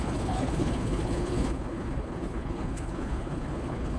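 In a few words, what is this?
diesel locomotive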